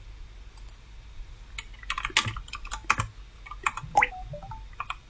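Typing on a computer keyboard: a run of irregular key clicks, sparse at first and quicker from about one and a half seconds in.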